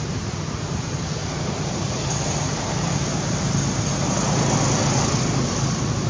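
Steady outdoor background noise with a low hum, and a faint high steady hiss that comes in about two and a half seconds in.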